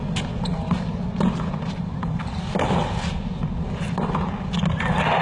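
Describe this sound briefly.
Tennis rally.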